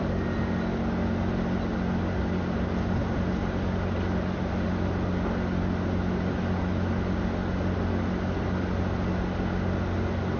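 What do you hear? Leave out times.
Steady hum of running factory machinery, a constant low electrical drone with a noisy mechanical haze over it and no distinct knocks or starts.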